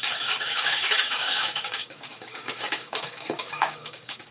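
Wire whisk beating thick pastry cream in a stainless steel saucepan, the wires scraping and clinking against the pan. The whisking is busy for about the first two seconds, then eases to scattered clicks.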